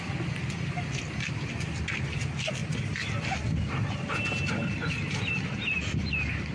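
Black German shepherd puppies suckling from their nursing mother: a run of quick, soft, irregular clicks.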